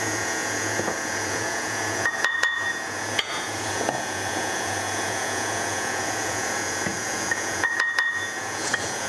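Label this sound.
stand mixer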